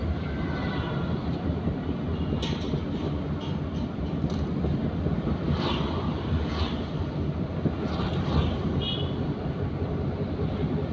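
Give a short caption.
Steady low rumble of a car's engine and tyres heard from inside the cabin while driving.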